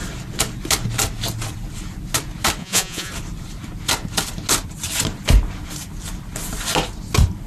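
Tarot cards being shuffled and handled: a string of soft, irregular flicks and taps, the sharpest about seven seconds in.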